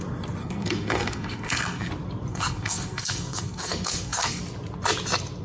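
Boiled crawfish shells cracking and snapping as they are peeled and eaten: a run of sharp, irregular clicks with some chewing.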